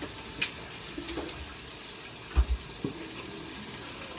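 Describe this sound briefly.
Chicken pieces deep-frying in hot oil, a steady sizzle, with a few short knocks and clatters.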